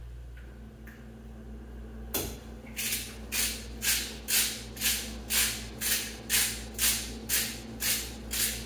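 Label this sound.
stirring spoon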